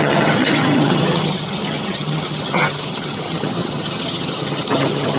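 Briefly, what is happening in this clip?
Stick (arc) welding on steel plate: the steady crackling sizzle of the welding arc.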